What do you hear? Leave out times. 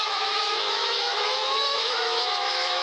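Several Formula One cars' 2.4-litre V8 engines running at high revs through a fast corner sequence. The engine notes overlap, and their pitch glides up and down with gear changes.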